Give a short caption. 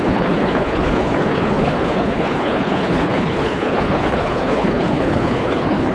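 Surf breaking and washing on a sandy beach in a steady, even rush, with wind rumbling on the microphone.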